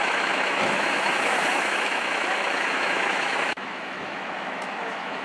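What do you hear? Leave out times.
Steady running noise of idling vehicle engines.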